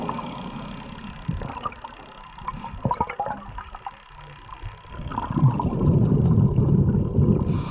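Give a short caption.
Underwater water noise around a swimming spearfisher.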